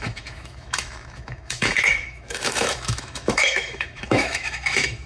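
A Funko Soda tin can being opened: a run of sharp metallic clicks and scrapes as its pull-ring lid is peeled off, the loudest about two seconds in and again about three and a half seconds in, each ringing briefly. Between them the figure's plastic bag rustles as it is slid out of the can.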